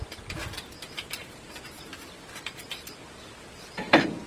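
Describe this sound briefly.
Scattered light clicks and taps of small kitchen containers being handled.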